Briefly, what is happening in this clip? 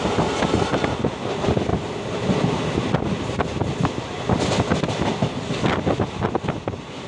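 Passenger express train running through a station without stopping, heard from an open window of a coach. Steady rumble of the wheels on the rails, with many irregular clicks and clatter over the track joints, and some wind.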